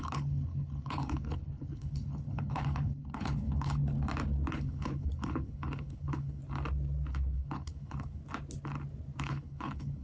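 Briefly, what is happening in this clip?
Dry chalk being bitten and chewed close to the microphone.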